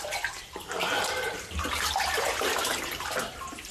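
Water sloshing and splashing irregularly as a person wades through a flooded mine tunnel.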